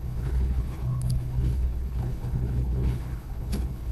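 Steady low rumble inside a moving cable car gondola as it runs along its cable, with a couple of faint short high-pitched squeaks and a few light clicks.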